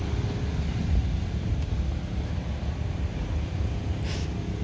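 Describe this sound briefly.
Steady low rumble with a constant engine hum from motors running outdoors.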